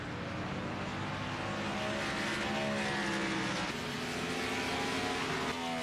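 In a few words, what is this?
race car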